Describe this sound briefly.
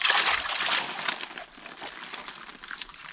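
Bathwater scooped by hand from a basin and splashed over the body while rinsing off, trickling and dripping in repeated irregular bursts.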